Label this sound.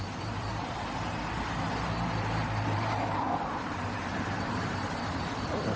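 car engine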